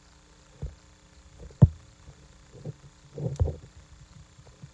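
A few short, dull thumps and knocks, the loudest about two seconds in and a quick cluster past the middle, over a faint steady hum.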